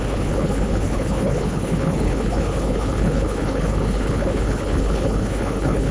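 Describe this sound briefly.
Diesel engine of an Atlas Copco portable screw compressor running steadily.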